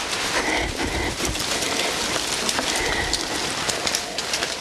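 Dry autumn leaves rustling and crackling in the wind: a steady noise made of many small crackles, with low gusts on the microphone about a second in and again around three seconds in.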